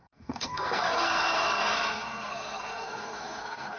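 Hot air gun switched on with a click, then blowing steadily with a faint hum, shrinking heat-shrink sleeving over a crimped spade terminal on a banana-plug lead.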